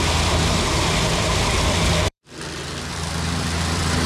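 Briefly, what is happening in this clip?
New Holland tractor engine and its trailed drum mower running steadily while cutting, loud and rushing with a steady engine hum underneath.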